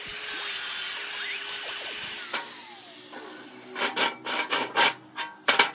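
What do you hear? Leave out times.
Angle grinder grinding a weld on steel square tubing: a steady whine over a harsh grinding hiss.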